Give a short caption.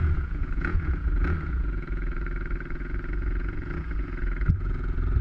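Off-road motorcycle engine running under throttle while riding, its revs rising and falling.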